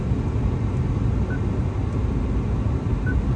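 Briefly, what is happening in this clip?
Three short, faint beeps from a car's dashboard touchscreen as its menu is tapped, over a steady low rumble of the car running, heard inside the cabin.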